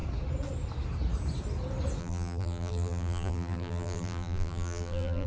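Small birds chirping in quick, scattered calls over a steady low rumble of background noise.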